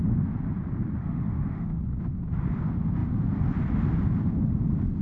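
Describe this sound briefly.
Wind rushing over a pole-held camera's microphone as a tandem paraglider flies.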